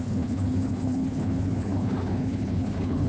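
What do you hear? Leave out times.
Drag car engines idling steadily, with a deep, even engine note.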